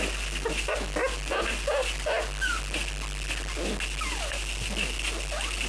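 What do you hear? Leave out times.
Young Dogue de Bordeaux puppies squeaking and whining at their food tray.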